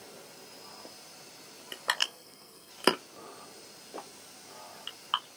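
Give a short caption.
Spotted hyena biting and tearing at a downed wildebeest: a handful of short, sharp snaps and wet clicks, scattered irregularly over faint background hiss.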